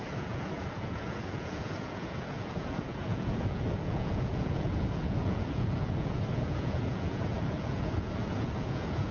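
Ocean surf at the shoreline with wind on the microphone: a loud, steady rush that swells about three and a half seconds in as a wave comes in.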